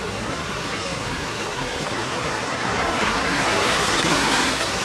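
Ocean surf breaking and washing over a coastal rock ledge, a steady rushing hiss that swells over the first few seconds.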